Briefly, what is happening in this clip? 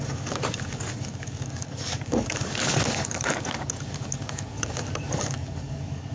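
Steady low hum of a truck's engine idling.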